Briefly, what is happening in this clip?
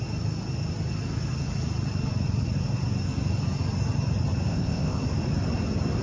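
Steady low rumble of background motor traffic, with a constant high-pitched whine running through it.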